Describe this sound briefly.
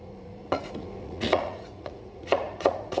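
Kitchen knife chopping a red onion on a wooden cutting board.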